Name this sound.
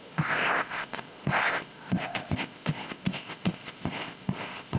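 tapping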